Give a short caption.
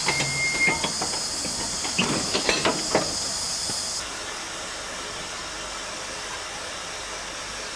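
Steam hissing steadily from the 15-inch gauge steam locomotive River Mite as it stands at the platform.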